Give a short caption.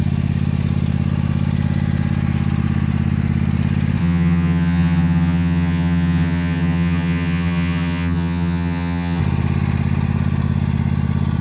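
Toro zero-turn riding mower's engine running steadily as the mower is driven over grass.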